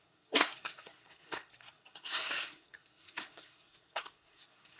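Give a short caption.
A trading-card box and its wrapped packs being handled and opened by hand: scattered rustles, scrapes and light taps of cardboard and wrapper.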